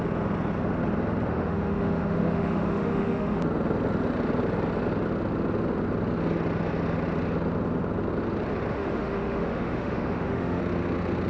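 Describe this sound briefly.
Petrol engines of a Husqvarna LTH 174 lawn tractor and a towed ATV flail mower running steadily while mowing grass, an even, unbroken engine drone.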